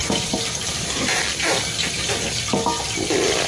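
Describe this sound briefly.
A wooden spatula stirring thick, bubbling jaggery syrup in an aluminium karahi, with irregular knocks and scrapes of the wood against the metal pan. The syrup is at the point of being ready.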